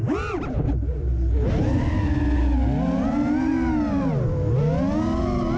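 FPV quadcopter's 2207.5 1900KV brushless motors and 5-inch propellers whining in flight. The pitch swoops down and up several times in quick succession in the first second, then rises and falls in long sweeps, with deep dips near the middle and again near the end as the throttle is worked.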